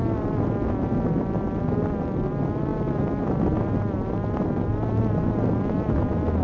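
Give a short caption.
Parrot Disco fixed-wing drone's electric motor and pusher propeller buzzing in cruise flight.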